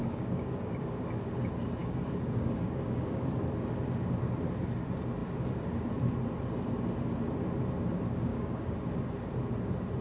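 Steady engine hum and tyre-on-road noise heard from inside the cabin of a car cruising on a highway.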